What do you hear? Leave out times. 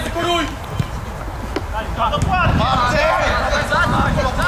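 Footballers' voices calling and shouting across the pitch during play, with a few sharp thuds of the ball being kicked.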